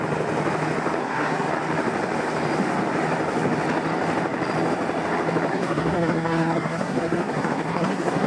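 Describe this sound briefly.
Firefighting helicopter with a monsoon bucket slung beneath it flying low overhead, its rotor and engine running steadily and loudly.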